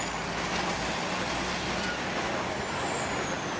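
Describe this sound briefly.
Steady city street traffic noise: a continuous wash of passing vehicles, with a low engine hum underneath.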